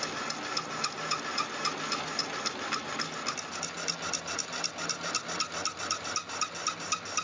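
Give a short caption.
Metal lathe turning a cast truck differential housing, its motor and spindle giving a steady hum.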